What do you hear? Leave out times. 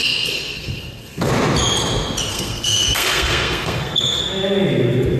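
Badminton rally: rackets striking a shuttlecock in a series of sharp hits, with sports shoes squeaking on the wooden hall floor and echoing in the large hall.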